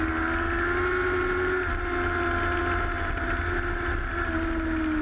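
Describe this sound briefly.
Racing motorcycle's engine running hard at high revs, its pitch rising and falling gently with the throttle through the corners, over heavy wind rumble on the microphone.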